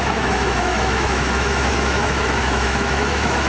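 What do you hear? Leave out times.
Heavy diesel earthmoving machinery running under load, with a low engine note that shifts a few times.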